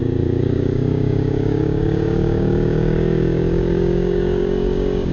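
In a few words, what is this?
motorcycle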